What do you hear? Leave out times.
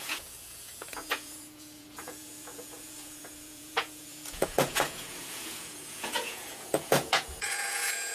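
Scattered knocks and sharp clicks of a plywood block and hand tools handled on a wooden workbench.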